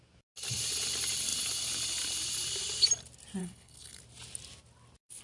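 A steady hiss for about two and a half seconds that cuts off with a click. Near the end, a plastic trigger spray bottle starts spritzing in short repeated strokes.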